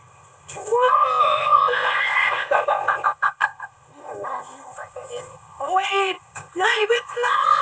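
Excited, high-pitched wordless vocal squeals and exclamations, with long swooping rises and falls in pitch. They start about half a second in and come in several bursts.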